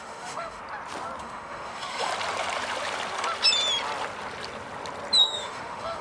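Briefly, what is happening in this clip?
Waterfowl calling on a lake: Canada geese honking and ducks quacking.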